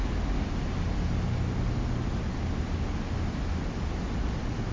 rainy day at Drill Hall, Portland, Dorset - remembering Joe Stevens
I had a lovely conversation with Hannah Sofaer who remembers Joe from his creative conversations radio broadcasts; we spoke about Joe and about my interest in retracing his steps. She thought I should make a recording explaining some of this and so I did try. I probably should have had the mic a bit closer to me, but the hall is so amazing and I wanted to capture more of the resonance of the space, the traffic outside. I hope you can still hear me trying to explain myself.